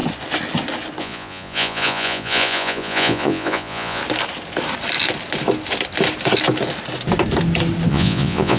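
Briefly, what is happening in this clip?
Scattered clicks.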